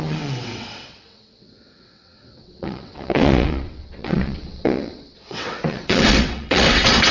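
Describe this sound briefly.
A clean and jerk of a 105 kg barbell with rubber bumper plates.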